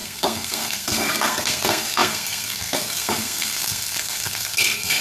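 Garlic, grated ginger and green chillies sizzling in hot oil in a kadhai, with a perforated steel slotted spoon scraping and clinking against the pan in a string of uneven strokes as they are stirred.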